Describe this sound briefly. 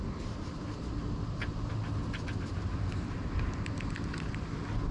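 Steady low rumble of wind buffeting the microphone, with a few faint scattered clicks.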